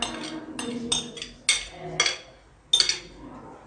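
Cutlery clinking against a dish, a quick run of light clinks about three a second, stopping about three seconds in.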